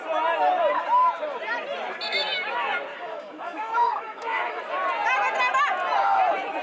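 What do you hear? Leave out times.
Several people chattering and calling out close by, their voices overlapping continuously: spectators talking among themselves at a football match.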